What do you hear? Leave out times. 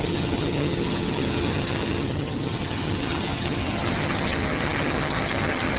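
Tractor-driven grain thresher running at work: a steady low drone under a continuous, even hiss and rattle of the crop going through the machine.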